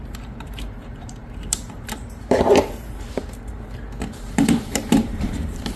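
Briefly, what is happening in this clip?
Irregular sharp clicks and knocks of objects being handled, a dozen or so.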